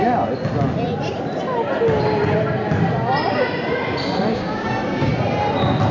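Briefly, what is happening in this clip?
Basketball game in a large echoing gym: a ball bouncing on the hardwood court, short high sneaker squeaks, and players and onlookers calling out throughout.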